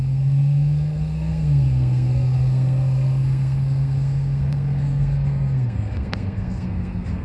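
Car engine and road rumble heard from inside a moving cab: a low steady hum that drops slightly in pitch a little under two seconds in and stops about six seconds in, followed by a single short click.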